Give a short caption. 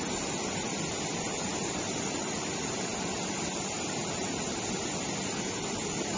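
Steady rushing of a waterfall and river water, an even, unbroken roar.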